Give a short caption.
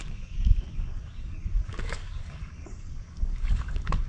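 Low, steady rumble of water and wind around a bass boat, with scattered light clicks and knocks from the angler working his tackle on the deck.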